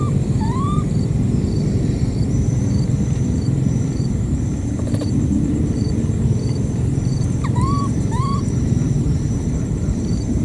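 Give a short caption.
Baby macaque giving short rising calls now and then, often in pairs.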